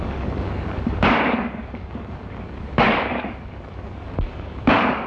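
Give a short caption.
Three gunshots, each with a short echoing tail.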